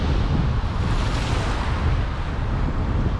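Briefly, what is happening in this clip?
Wind buffeting the microphone from a moving car, a steady low rumble.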